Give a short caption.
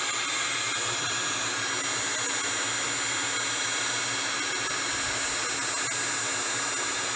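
Handheld embossing heat tool blowing steadily, a fan's rush with a high whine, as it melts silver embossing powder on a card.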